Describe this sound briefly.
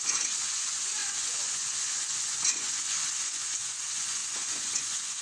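Soaked raw mango pieces sizzling steadily in hot mustard and soybean oil with spice paste in a wok.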